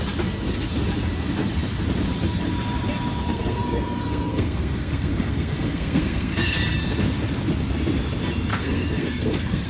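Freight train tank cars and an autorack rolling past, a steady rumble of steel wheels on rail. A thin high wheel squeal comes in for a couple of seconds midway, and a short, sharper squeal sounds about six and a half seconds in.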